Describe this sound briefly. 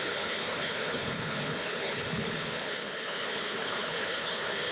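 Cessna Citation 560XL's Pratt & Whitney PW500-series turbofan spooling up during engine start.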